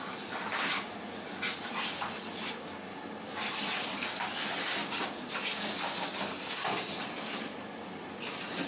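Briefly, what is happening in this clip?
Small humanoid wrestling robots with metal frames getting up from the mat and grappling: their servo motors whine while their limbs clatter and knock against the floor and each other.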